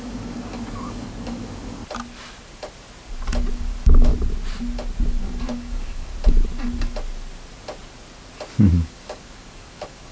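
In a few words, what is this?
clock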